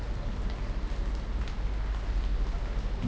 Light rain in a city backyard
Recorded from balcony of an old house in a city. Rain is dripping from the trees in the backyard.
Recorded in Basel, Switzerland.